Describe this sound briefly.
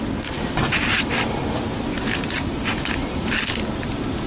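Fingers pressing and handling paper flowers, lace and paper pieces on a handmade card, giving about ten short, soft crinkles and crackles scattered through.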